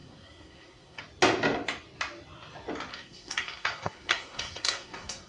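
Kitchen utensils and dishes clinking and knocking in an irregular run of sharp strokes, starting about one and a half seconds in.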